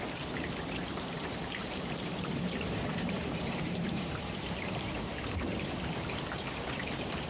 Soundscapes > Nature
Autumn downpour log-cabin Axelfors part 1
Autumn downpour on the wood terrace at log-cabin deep in the forest just outside Axelfors Sweden. Stream-flow. Close to motorway. On a windy day. Original field-recording.
Autumn, backwoods, downpour, field-recording, forest, log-cabin, nature, rain, rainstorm, rooftop, Scandinavia, Sweden, torrent, wilderness, windy, woodlands